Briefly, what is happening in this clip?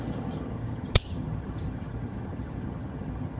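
Pet nail clipper snipping through a rabbit's claws: three sharp clicks.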